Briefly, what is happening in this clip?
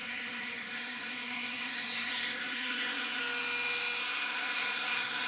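Raptor 50 RC model helicopter in flight, its nitro glow engine and rotor running at a steady high pitch, the sound swirling slowly up and down in tone as the helicopter moves about the sky.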